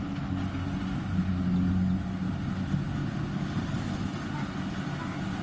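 Kubota DC-70Plus combine harvester's diesel engine running steadily as it cuts and threshes rice, a low drone that grows a little louder for about a second, about a second in.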